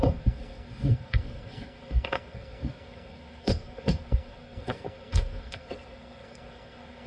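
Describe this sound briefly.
Blue painter's tape being pulled, torn and pressed down by hand over the blocking on a pistol, with scattered clicks and taps of the gun and blocking being handled. A couple of short crackly stretches of tape coming off the roll.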